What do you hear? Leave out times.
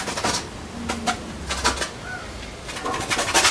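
Bristle brush scrubbing oil paint onto a canvas: a few short scratchy strokes.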